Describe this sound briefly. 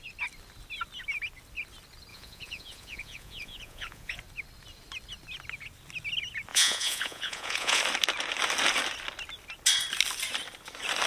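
Young chickens clucking and peeping in quick, high chirps.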